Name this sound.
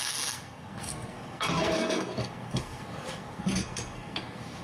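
air tool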